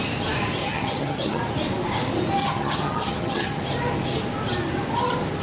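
Red-whiskered bulbul nestlings begging at the nest: a rapid string of thin, high-pitched cheeps, about three a second, as the adult feeds them. A few lower chirps come in between.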